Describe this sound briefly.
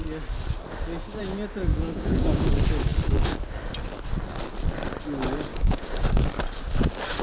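Mountain bike ridden over packed snow.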